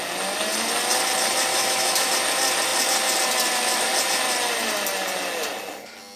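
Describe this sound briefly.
Handheld electric drill running steadily as it drills through a thin sheet-metal strip backed by a wood block.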